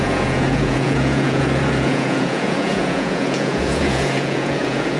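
Steady machinery hum with a constant low drone and a rushing noise, with uneven deep low pulses beneath it.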